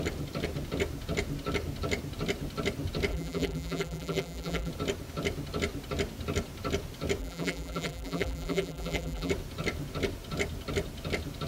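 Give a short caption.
Small model Stirling (hot-air) engine running on its burner flame, its mechanism ticking steadily and evenly with each turn of the flywheel.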